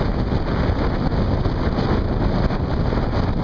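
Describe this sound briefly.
Steady, loud wind rush on the microphone of a vehicle moving at road speed, with engine and tyre noise mixed in underneath.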